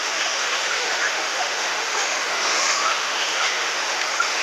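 Steady hiss-like outdoor ambience of a busy park crossing, with faint scattered voices and footsteps from a crowd of people walking.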